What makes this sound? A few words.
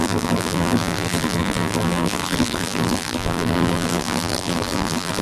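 packaging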